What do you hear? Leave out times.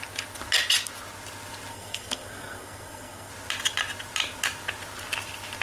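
A small screwdriver undoing the screws that hold the LCD display assembly to a Fluke 175 multimeter's circuit board, giving scattered sharp clicks and taps of metal on metal and plastic.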